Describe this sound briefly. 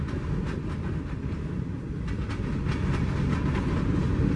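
Freight train of covered hoppers, boxcars and tank cars rolling past, the steel wheels clacking steadily over the rail joints.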